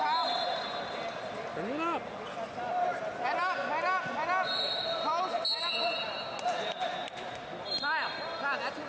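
Wrestling shoes squeaking on the mat in short, repeated chirps as the wrestlers scramble, over the steady background noise of a large, busy hall.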